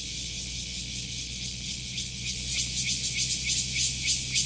545台灣南投縣埔里鎮暨南大學, NCNU Puli, Taiwan - Cicadas chirping
Cicadas sounds at the campus of National Chi Nan University.
Device: Zoom H2n
Puli Township, Nantou County, Taiwan, September 2015